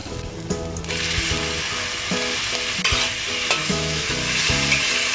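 Sliced fresh shiitake mushrooms and minced ginger frying in hot oil in a wok. A steady sizzle sets in suddenly about half a second in, as the mushrooms go in, and they are stirred with a metal spatula.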